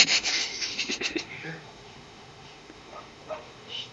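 Scratchy rustling and breathy little sounds close to the microphone for about the first second and a half. After that it goes quieter, with a couple of faint short baby vocal sounds around three seconds in.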